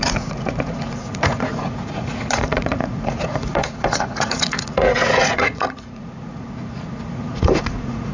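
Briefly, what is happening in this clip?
Thin spring-steel 3D-printer build sheet and the plastic print on it being handled on a hard bench: a scattered series of sharp clicks, taps and light metallic clinks.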